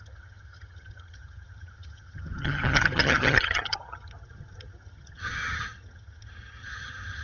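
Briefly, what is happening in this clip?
Scuba diver breathing through a regulator underwater.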